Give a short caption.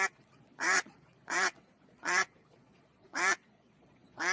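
Canada geese honking.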